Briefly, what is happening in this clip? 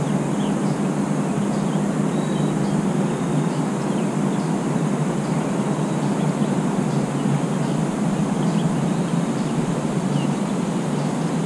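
Outdoor backyard ambience.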